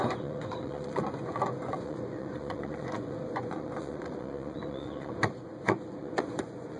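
Janome Super Automatic 348 electric sewing machine stitching fast through fabric, stopping under half a second in. After that there is a faint steady hum, with a few sharp clicks about five and a half to six and a half seconds in.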